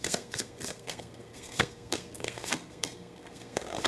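A tarot deck being shuffled and handled, with cards drawn from it: faint, irregular soft clicks and taps of cards sliding against each other.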